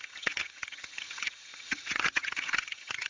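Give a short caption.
Dense, irregular crackling and clicking on the camera microphone over a steady hiss, louder in several clusters.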